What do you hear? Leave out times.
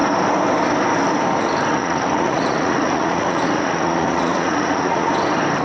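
Steady mechanical running noise from oil refining machinery.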